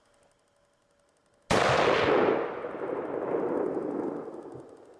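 A single hunting-rifle shot about two seconds in: a sharp, very loud crack followed by a long rolling echo that swells again and dies away over about three seconds.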